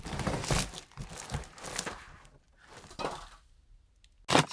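A taped cardboard box being torn open, with packing tape ripping and cardboard and foam packing crackling and rustling. It goes quieter for a moment partway through, then a quick run of sharp crackles comes near the end.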